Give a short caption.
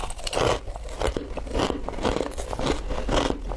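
Crushed ice being bitten and chewed close to a clip-on microphone.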